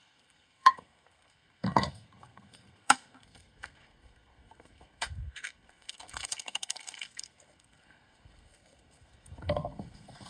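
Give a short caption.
Scattered knocks and clinks of things being handled.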